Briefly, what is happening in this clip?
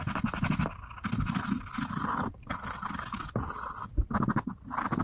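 Coloured pencil scratching and scraping on drawing paper in quick back-and-forth shading strokes, sped up by fast-forward, with brief breaks where the pencil lifts.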